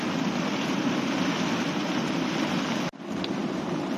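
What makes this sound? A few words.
rain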